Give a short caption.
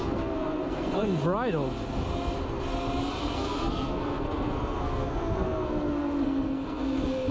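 Cake Kalk& electric motorcycle on the move: its electric drivetrain gives a pitched whine that rises and falls with speed over a steady rush of riding noise.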